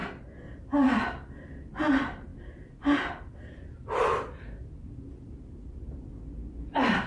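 A woman breathing hard with exertion, pushing out sharp, partly voiced exhales about once a second, five in a row. Then comes a pause of over two seconds and one more exhale near the end. She is working hard enough to feel lightheaded.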